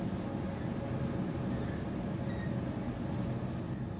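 Electric passenger train running at speed, heard from inside the carriage: a steady low rumble with a faint steady hum.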